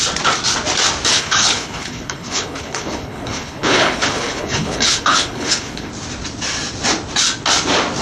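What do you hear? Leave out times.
Steel putty knife and trowel scraping and spreading joint compound (Boral) over mesh-taped joints of a hardiflex fibre-cement ceiling: a long run of short, sharp scraping strokes in quick clusters, with brief pauses between.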